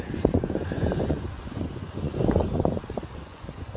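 Wind noise on an outdoor microphone: a steady low rumble with many irregular soft knocks and rustles as a person walks along.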